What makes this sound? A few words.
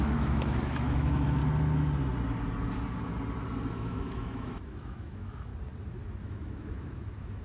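vehicle engine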